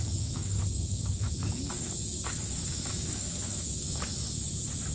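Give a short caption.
Steady high-pitched chorus of insects buzzing in the trees, with scattered crunching footsteps on gravel.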